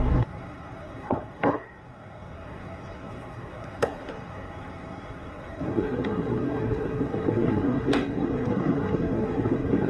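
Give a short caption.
Car cabin noise while driving through heavy rain: road and rain noise.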